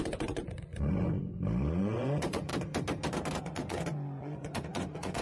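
Turbocharged car exhausts firing rapid strings of sharp anti-lag pops and bangs. About a second in the engine revs up, rising in pitch, then a long rapid run of pops follows.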